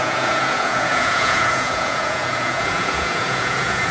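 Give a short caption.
Hair dryer running steadily on wet hair, a loud rush of air with a steady high whine.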